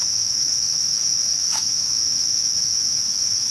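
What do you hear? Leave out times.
Night insect chorus: a steady, high-pitched trilling throughout.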